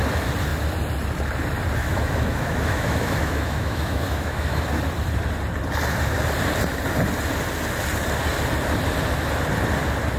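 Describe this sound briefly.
Water rushing and splashing along the hull of a moving boat, with wind buffeting the microphone.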